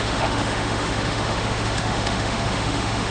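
Steady low hum of a Ford Edge SUV running while it reverses slowly into a parallel-parking spot under active park assist.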